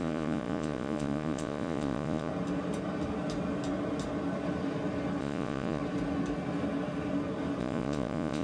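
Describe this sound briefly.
Steady humming drone of the running forge.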